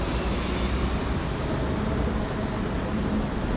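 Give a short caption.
Steady low outdoor rumble.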